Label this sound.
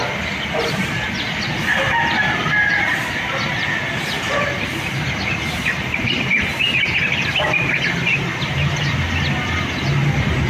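rooster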